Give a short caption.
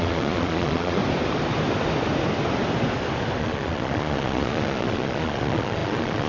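Stream water pouring over a low concrete weir below a small dam: a steady, unbroken rush of falling water.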